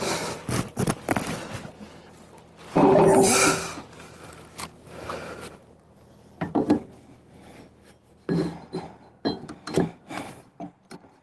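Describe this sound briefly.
Heavy cedar log being shifted on a wooden mill bed: irregular wood-on-wood knocks and scrapes with some metal clanks.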